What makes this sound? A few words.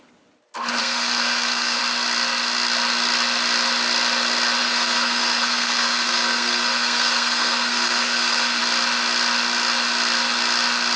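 lathe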